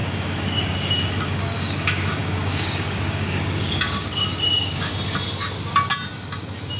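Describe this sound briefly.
Noodles and a roti frying on a large flat iron griddle (tawa), with a metal spatula clicking and scraping against the pan now and then as the noodles are stirred. A steady low hum runs underneath.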